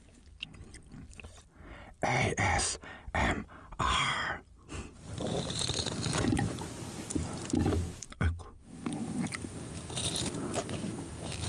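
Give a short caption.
Kitchen scissors snipping lengthwise through grilled pork ribs held in metal tongs.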